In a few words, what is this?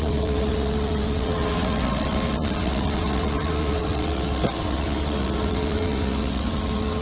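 truck engine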